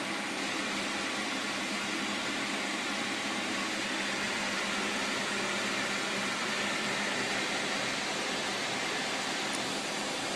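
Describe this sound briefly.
Steady whir of a running fan or electric appliance, an even noise with a faint low hum that does not change.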